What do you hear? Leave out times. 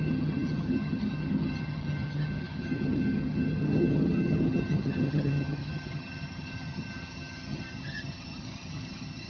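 BNSF double-stack container train rolling past.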